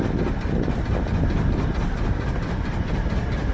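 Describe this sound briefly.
Steady low engine rumble of a small fishing boat.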